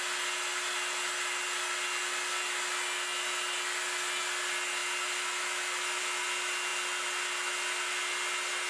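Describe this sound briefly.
Proxxon MF 70 mini milling machine, CNC-converted, cutting aluminium with a small end mill: a steady high-speed spindle whine with a hissing cutting noise. The sound holds level and pitch throughout.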